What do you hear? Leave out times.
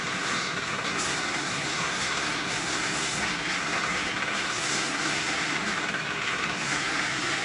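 Yanmar diesel engine driving a mortar mixer, running steadily with a fast knocking beat.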